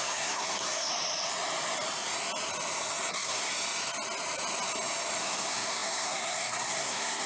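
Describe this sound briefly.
A few clunks as the heavy transmission case is shifted on the floor.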